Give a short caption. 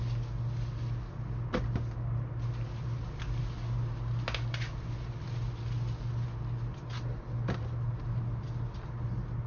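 Ears of sweet corn being snapped off their stalks by hand.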